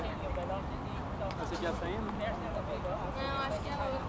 Ping Pong tables at Bryant Park.
New York, USA